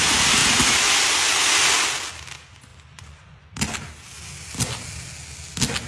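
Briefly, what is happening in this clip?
Fireworks display.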